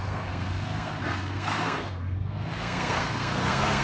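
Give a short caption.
2011 Subaru WRX's turbocharged flat-four engine revving up and down as the car drifts on snow, its pitch rising and falling.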